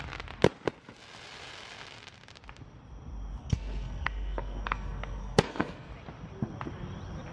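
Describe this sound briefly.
Aerial fireworks shells bursting overhead.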